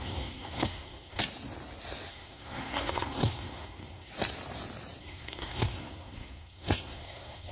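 Rice being threshed by hand: bundles of cut paddy stalks are swung and beaten down hard onto the ground. Six sharp whacks land at uneven intervals, with a rustle of stalks between them.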